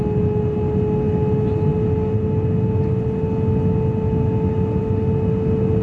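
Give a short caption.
Jet airliner cabin noise during the descent to land.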